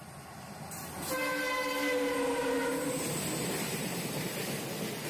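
Indian Railways diesel locomotive sounding its horn in one blast of about two seconds, starting about a second in, over the steady rumble and rattle of a moving train that grows louder at first.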